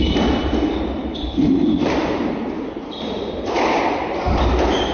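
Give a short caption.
A squash rally.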